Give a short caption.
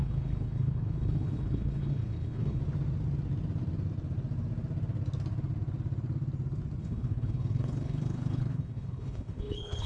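Motorcycle engine running steadily under way, heard from the rider's seat.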